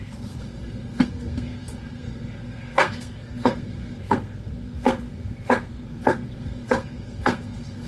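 Kitchen knife chopping cooked, peeled beets on a plastic cutting board. There are about nine sharp chops: one at about half a second in, then a steady run of roughly three every two seconds.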